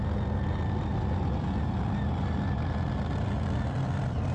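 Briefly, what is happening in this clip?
Turbocharged diesel engine of a John Deere Super Farm pulling tractor running steadily at low speed while the tractor is driven, a loud low drone.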